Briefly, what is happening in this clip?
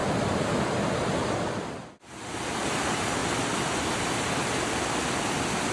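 Steady rush of a fast-flowing river close by, an even, unbroken water noise.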